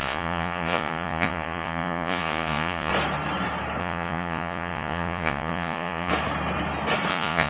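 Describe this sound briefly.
Pakistan Railways passenger coaches rolling past, their wheels rumbling along the rails with irregular sharp clacks.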